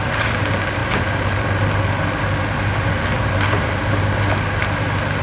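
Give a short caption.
A steady low hum under soft, scattered clicks of a wooden spoon stirring shredded chicken filling in a nonstick pan.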